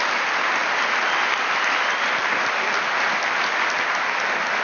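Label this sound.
applause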